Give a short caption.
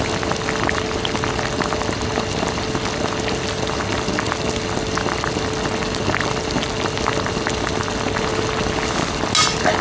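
Raw chicken pieces frying gently over low heat in a pan, a steady crackle and sizzle, under a faint steady hum.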